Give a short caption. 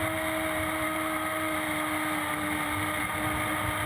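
Jet boat's motor running hard at a steady pitch with water rushing past.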